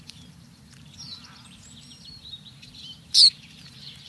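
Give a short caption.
Small songbirds giving short, sharp calls.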